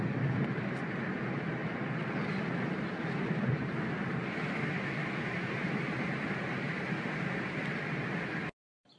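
Steady rumble and road noise of a moving car.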